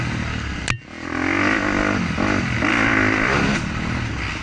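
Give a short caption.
KTM off-road motorcycle engine revving up and down in repeated surges as the throttle is worked through the trail, with chassis clatter over the bumps.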